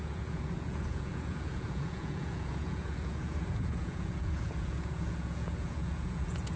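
Steady low rumble of an idling heavy diesel engine, with a brief knock about three and a half seconds in.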